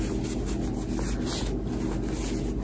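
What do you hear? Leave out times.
Soft rustling and rubbing of fabric as elastic is worked by hand through a scrunchie's fabric casing.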